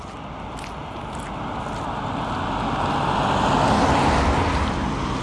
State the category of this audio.
Soundscapes > Urban